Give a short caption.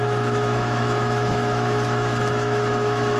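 Cabela's #42 electric meat grinder running steadily under load as it grinds elk meat, its motor humming at an even pitch.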